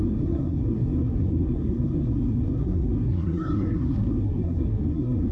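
Steady low roar of a Boeing 737 airliner cabin in flight, engine and airflow noise heard from a window seat. About three seconds in comes one brief high-pitched cry that falls in pitch.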